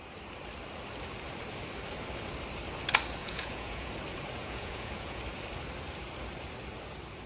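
Fountain water splashing and rushing steadily over stone ledges into a pool, fading in and out. Two sharp clicks about half a second apart come near the middle and are the loudest sounds.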